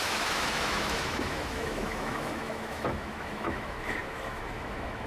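Sea water surging and washing, loudest at the start and fading over about two seconds into a quieter, steady wash, with a couple of faint clicks.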